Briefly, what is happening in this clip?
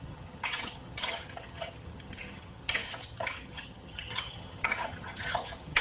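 Crabs and shrimp being tossed in a wok with a wooden spatula: hard shells clack against each other and the pan in irregular knocks.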